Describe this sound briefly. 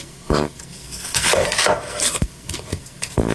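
Kitchen knife slicing a peeled onion on an end-grain wooden cutting board.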